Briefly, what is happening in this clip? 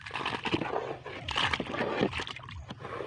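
Damp soil scraped out of a terracotta pot with a small trowel and dropped into a water-filled planting hole: repeated scrapes with clicks of the tool on the pot, and wet sloshing and splatter as the soil lands in the muddy water.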